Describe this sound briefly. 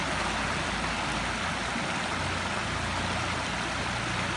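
River water rushing steadily over the edge of a shallow concrete ford.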